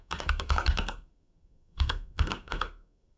Sound effects > Objects / House appliances
Close-mic recording of mechanical keyboard typing.